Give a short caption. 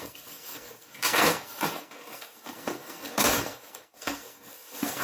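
Cardboard shipping box being torn open by hand.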